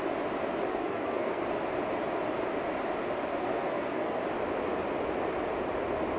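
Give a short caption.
Steady rushing noise of a mountain river flowing over stones, mixed with wind.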